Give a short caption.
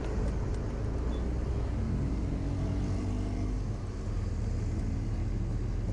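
Motorcycle riding, heard from a camera on the bike: a steady low rumble of engine and wind noise.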